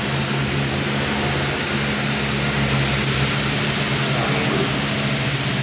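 Steady low mechanical hum from a running machine, an even drone with no breaks.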